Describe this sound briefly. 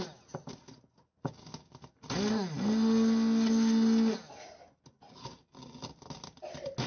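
Hand-held stick blender pulsed on and off in a series of bursts, grinding snack crackers in a plastic cup; each time its motor whines up to speed and winds down.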